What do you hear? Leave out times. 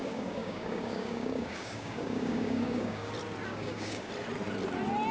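Motorboat engine running with a steady low hum, under indistinct voices.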